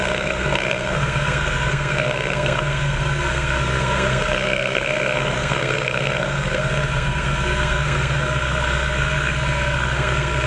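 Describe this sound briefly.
A biplane's piston engine and propeller running steadily at cruise power in flight, with wind rushing over the wing-mounted microphone.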